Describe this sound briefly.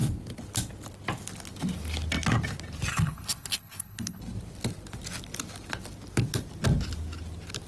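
A large steel circlip being worked into its groove on a small ATV clutch assembly with a screwdriver: irregular metallic clicks, taps and short scrapes.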